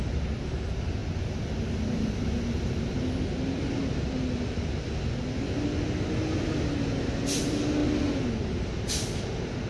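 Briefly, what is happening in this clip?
Steady low outdoor rumble.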